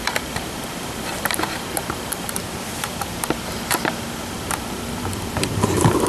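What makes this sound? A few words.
cardboard box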